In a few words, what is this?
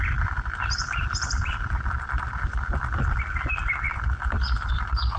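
electric cup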